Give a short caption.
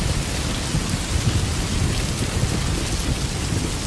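Steady hiss of rain with a low rolling rumble of thunder.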